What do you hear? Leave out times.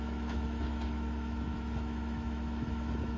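Leach Sanicruiser rear-loader garbage truck running with its hydraulic lifter raising and tipping a steel dumpster into the hopper: a steady engine drone with several held tones.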